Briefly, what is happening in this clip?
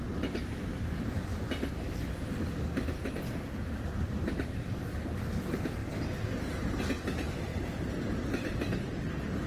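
Norfolk Southern intermodal freight train's double-stack container well cars rolling past at steady speed: a continuous loud rumble of steel wheels on rail, with clicking over the rail joints.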